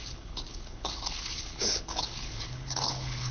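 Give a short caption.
Hands squeezing and kneading crumbled fresh tofu in a wooden bowl: irregular soft squishing and crunching sounds.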